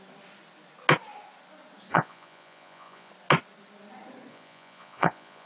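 Five sharp computer mouse clicks, irregularly spaced about a second apart.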